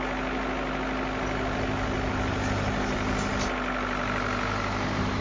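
Komatsu PC300 excavator's diesel engine running steadily at idle, an even hum that holds the same pitch throughout.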